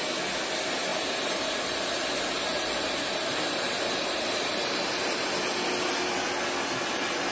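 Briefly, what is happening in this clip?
Hand-held hair dryer running steadily as it blows hair dry.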